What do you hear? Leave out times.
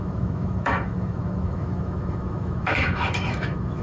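A cat playing with a fluffy wand toy on a rug beside a wooden table: four short knocks and rustles.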